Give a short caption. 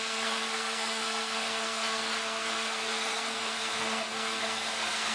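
Home-built CNC machine running its cutting spindle through a logo cut: a steady, loud motor whine over a continuous hiss.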